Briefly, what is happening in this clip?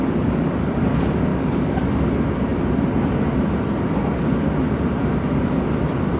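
Kintetsu electric train pulling away and speeding up.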